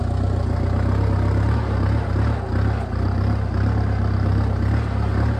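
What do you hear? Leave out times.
Kubota M6240 tractor's four-cylinder diesel engine running steadily under load while pulling a disc plough through dry soil, with a low, even hum.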